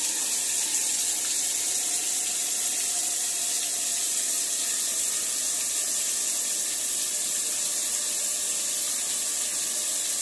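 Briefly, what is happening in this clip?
Bathtub faucet turned on.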